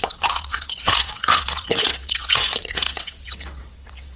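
Close-up chewing of a macaron coated in hardened tanghulu sugar syrup: quick, irregular crunches of the brittle candy shell breaking between the teeth. The crunching thins out and quietens near the end.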